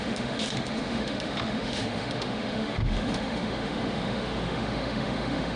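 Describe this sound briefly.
A steady low hum with handling noises.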